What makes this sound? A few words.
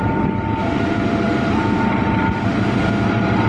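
passenger train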